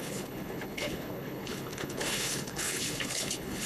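Garlic cloves and whole spices being pushed by hand across a steel plate and tipped into a steel mixer-grinder jar: a scraping rustle, with a few sharp clicks about three seconds in as small pieces hit the metal.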